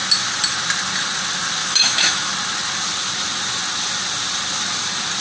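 Chicken pieces sizzling steadily in a frying pan. A few light clinks as a metal spoon works in a small glass bowl in the first second, then a louder knock about two seconds in.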